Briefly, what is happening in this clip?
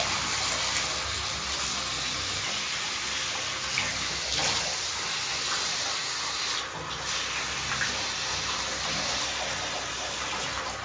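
Water spraying steadily from a handheld shower head onto a cat's wet fur in a bathtub, a constant hiss that drops out briefly a few times.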